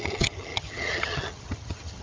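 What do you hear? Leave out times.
Close sniffing and breath noise.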